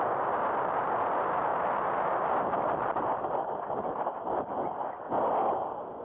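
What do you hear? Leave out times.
Air rushing loudly over an onboard rocket camera's microphone as the rocket flies.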